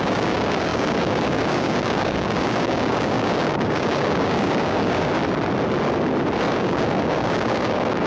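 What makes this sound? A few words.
wind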